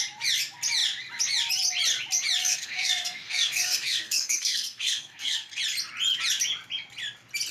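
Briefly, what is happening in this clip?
Many small cage birds chirping and chattering continuously in a busy aviary, dense and high-pitched.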